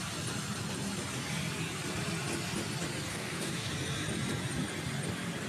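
Honda PCX scooter riding at about 25 to 30 km/h, heard from the rider's seat. Its engine, tyre and wind noise blend into one steady, even mix as it gently picks up speed.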